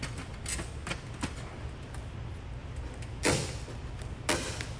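Adhesive vinyl graphic and its paper backing liner crinkling and snapping as they are handled: a few light clicks in the first second and a half, then two louder crackles about three and a half and four and a half seconds in.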